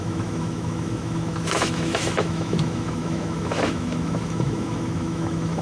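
Boat engine idling with a steady low hum, with a few sharp knocks about two seconds in and another near four seconds.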